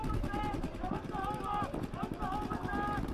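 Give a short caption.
Paintball markers firing in rapid strings during a speedball point, shot after shot with barely a pause, mixed with many voices shouting.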